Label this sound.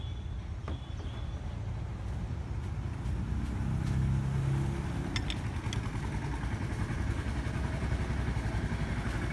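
vehicle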